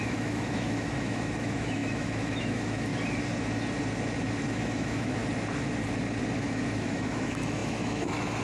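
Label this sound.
machine hum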